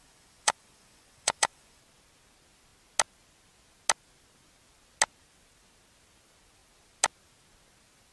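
Seven sharp computer mouse clicks over near silence, including a quick double-click about one and a half seconds in.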